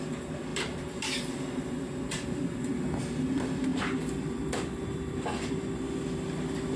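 Steady low hum of an electric train's onboard equipment, heard from the driver's cab, with about eight light clicks and knocks at irregular intervals.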